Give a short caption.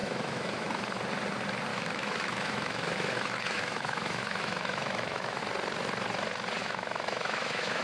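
Twin-engine Eurocopter Dauphin helicopter's turbines and rotor running as it lifts off and climbs away. A steady, continuous sound that grows gradually louder.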